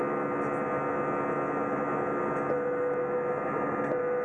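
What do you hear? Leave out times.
Airbus A320 cabin noise in flight, heard from a window seat beside the wing engine: a steady, loud jet-engine drone and airflow rush with several steady engine tones running through it.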